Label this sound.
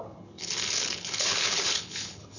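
piping bag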